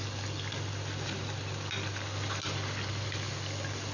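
Potato bajji (gram-flour-battered potato slices) deep-frying in hot oil as they puff up: a soft, steady sizzle, with a few sharp clicks about a half, one and a half and two and a half seconds in.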